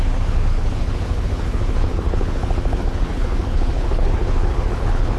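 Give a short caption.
A line of police SUVs and cars driving past: a steady low rumble of engines and tyres on the road.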